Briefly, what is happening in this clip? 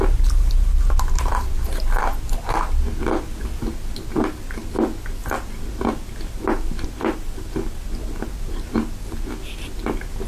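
Dry edible clay being bitten and chewed.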